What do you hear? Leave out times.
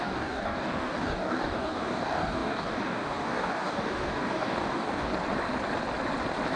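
Rainwater rushing steadily down a narrow concrete drainage channel, mixed with heavy rain falling on standing water.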